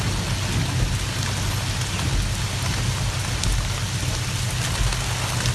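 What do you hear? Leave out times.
Heavy rain pouring down steadily as a dense, loud hiss.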